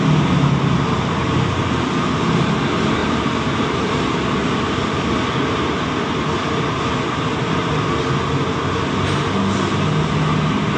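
Steady, loud mechanical noise: a constant rushing hum that runs on without a break.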